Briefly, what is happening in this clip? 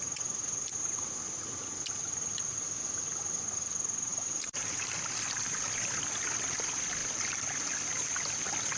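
Steady high-pitched drone of insects, with a fainter, lower steady tone beneath it over a light hiss.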